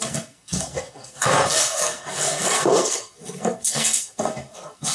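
Cardboard box flaps being pulled open and folded back, the cardboard scraping and rustling in uneven strokes, loudest about one and a half and three seconds in.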